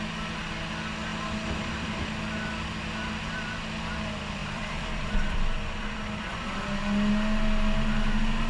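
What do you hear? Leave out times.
Cat 930K wheel loader's diesel engine running.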